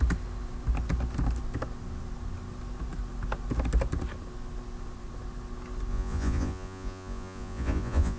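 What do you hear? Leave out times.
Typing on a computer keyboard: uneven runs of rapid keystrokes broken by short pauses.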